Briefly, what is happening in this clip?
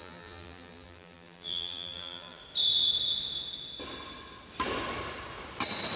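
Badminton rally: a string of sharp racket strikes on the shuttlecock, about eight in all, each with a short ringing ping from the strings and an echo that dies away in the large hall.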